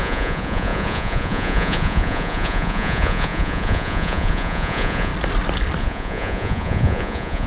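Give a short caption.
Factor O2 road bike climbing on coarse asphalt: steady tyre and drivetrain rolling noise, with a fluctuating low rumble of wind on the microphone.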